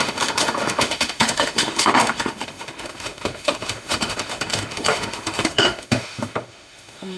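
Wire whisk beating eggs in a glass container: rapid clicking and scraping of metal wires against glass. It stops about six seconds in, just after a sharper clink, and a short voice follows near the end.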